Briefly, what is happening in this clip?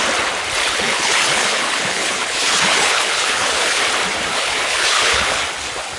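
Small wind-driven waves lapping and breaking on a gravel lakeshore, with wind.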